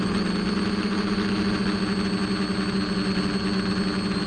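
Electric motor and propeller of an FPV radio-controlled aircraft, heard from its onboard camera, running at a steady pitch with a thin high whine above it.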